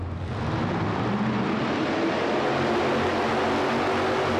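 Farmall economy hot rod pulling tractor's engine coming up to full throttle in the first second, then running loud and steady as it starts its pull against the sled.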